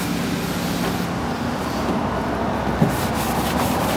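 Cloth rubbing polish over the painted engine cowling of a light aircraft, over a steady background hum. From about three seconds in, the wiping comes through as a quick run of short scratchy swishes.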